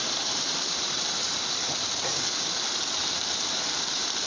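Heavy rain pouring down, a steady even hiss.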